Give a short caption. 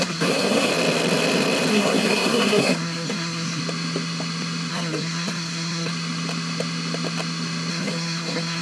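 Hitachi Ultrastar C10K147 2.5-inch 10,000 rpm SAS hard drive running a random seek test: a dense, continuous chatter of head seeks over the steady whine of the spindle.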